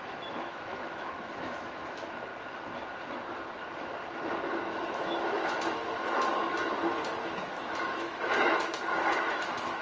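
E531 series electric commuter train running along the line, heard from inside the driver's cab: a steady rumble of wheels on rail that grows louder about halfway through, with a run of sharp clicks and a louder surge near the end.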